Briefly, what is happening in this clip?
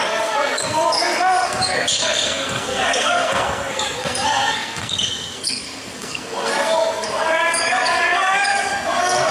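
A basketball being dribbled on a hardwood gym floor during play, with indistinct voices of players and spectators throughout.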